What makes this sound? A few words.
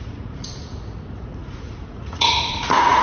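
chime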